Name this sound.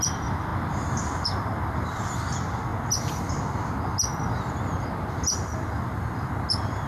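squirrel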